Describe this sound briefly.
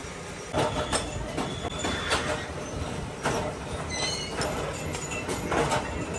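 Thread-rolling machine running steadily as it rolls threads onto steel rotor shafts, with frequent irregular metallic clanks and knocks over a constant machine hum.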